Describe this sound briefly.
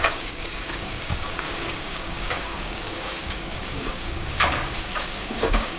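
Wood fire crackling and hissing in a small iron stove, with metal scrapes and clinks now and then as the embers are stirred with a poker in the open firebox.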